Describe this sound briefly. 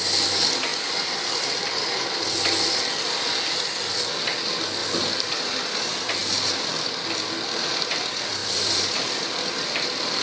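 K'nex harmonograph running on its electric motor.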